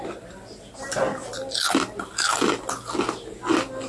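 Close-miked eating: a person biting and chewing crunchy food, giving a handful of short, crisp crunches spread over a few seconds.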